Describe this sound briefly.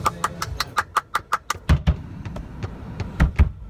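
Hands clapping a quick, uneven rhythm inside a car's cabin.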